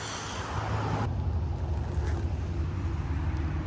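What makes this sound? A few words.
vehicle engine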